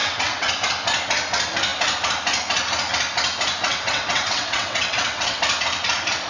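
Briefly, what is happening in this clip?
Harley-Davidson Sportster 1200's air-cooled 1200 cc Evolution V-twin idling, with an even pulsing beat throughout.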